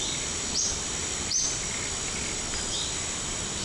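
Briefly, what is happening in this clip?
Wet forest ambience.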